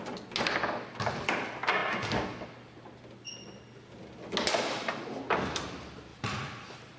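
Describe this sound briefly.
Foosball table in play: the ball and plastic men knocking and the rods clacking, sharp knocks coming in irregular clusters.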